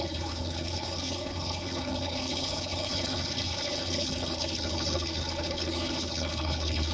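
Fiat 683 N truck's diesel engine running steadily.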